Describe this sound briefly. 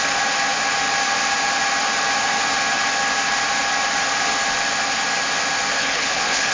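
Steady whir of a TRS-80 Model 4 computer with its floppy drive spinning as it boots from disk.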